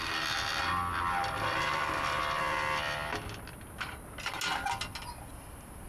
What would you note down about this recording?
operating the handle of a rusty, manual water pump. i wasn't able to get any water running.